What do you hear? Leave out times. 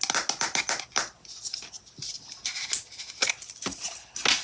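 Plastic slime tub opened and a clear green slime pulled out of it by hand: sticky crackling, popping and tearing sounds as the slime peels away from the tub.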